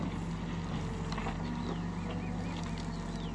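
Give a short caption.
Case 770 backhoe loader's diesel engine running steadily under hydraulic load as the rear bucket digs stony soil and swings loads of earth and stones up into a tractor trolley.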